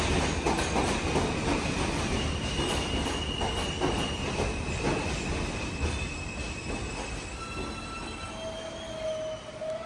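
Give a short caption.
New York City subway train pulling into the station.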